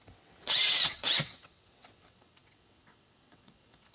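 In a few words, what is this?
cordless drill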